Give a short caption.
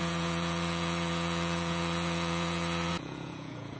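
Bajaj Pulsar 150's single-cylinder engine putters unevenly at idle.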